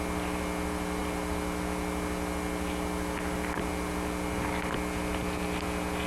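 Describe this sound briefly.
Steady electrical hum with hiss on the recording.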